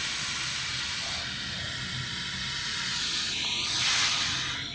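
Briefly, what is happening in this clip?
Trumpet played with extended technique: breath blown through the horn as an airy hiss.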